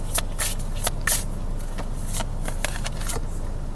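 A tarot deck being shuffled by hand: a quick run of soft card snaps and flicks that thins out and stops a little before the end.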